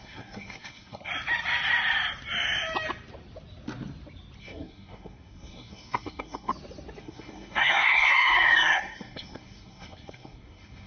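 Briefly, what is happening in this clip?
Gamecock roosters crowing.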